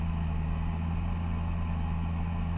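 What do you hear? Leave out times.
Fendt 714 tractor's six-cylinder diesel engine running steadily under load while pulling a land leveler across a field.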